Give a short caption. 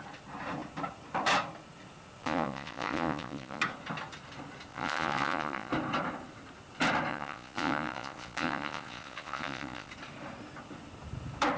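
Corrugated tin sheets and old timber banging, clattering and scraping as they are pulled and knocked about, in a dozen or so irregular knocks, some with a short metallic ring.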